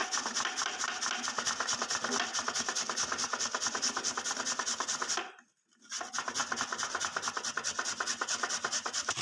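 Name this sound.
carrot grating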